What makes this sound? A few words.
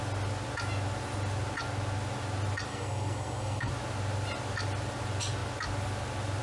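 clock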